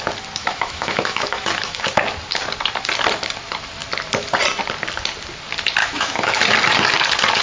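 Wet anchovies frying in hot oil, crackling with many sharp pops over a steady sizzle. About six seconds in, the sizzle grows denser and louder.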